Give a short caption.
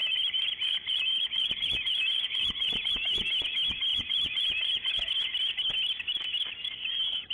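Ospreys at the nest giving loud, high whistled chirps.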